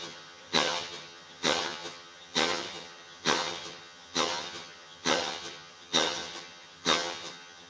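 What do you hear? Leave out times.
Piling rig's hammer driving a pile into the ground.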